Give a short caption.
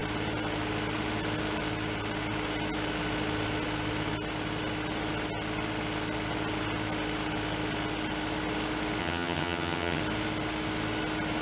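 New Holland TN70 tractor's diesel engine running steadily under load while it drives a drum mower through standing hay, with a constant hum.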